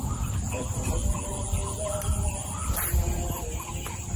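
Swamp ambience: birds calling in short, scattered notes over a steady high insect drone and a low wind rumble, with one sharp click about two and a half seconds in.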